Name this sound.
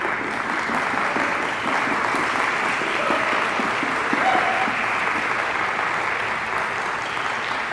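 audience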